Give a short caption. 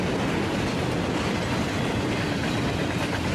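Freight cars rolling past with wheel clatter.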